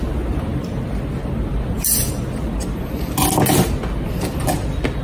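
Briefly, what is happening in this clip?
Small clicks and knocks of scissors and a marker pen being handled and set down on a tabletop.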